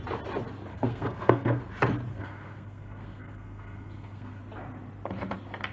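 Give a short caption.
Cardboard box and plastic wrapping of a keyboard and mouse set being handled during unboxing.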